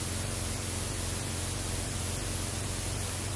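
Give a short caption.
Steady static hiss with a low hum and a thin high whine.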